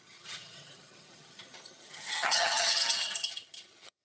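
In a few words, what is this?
food chopper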